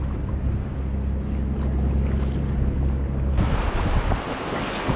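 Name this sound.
river water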